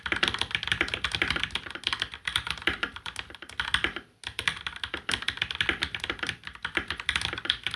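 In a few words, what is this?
mechanical keyboard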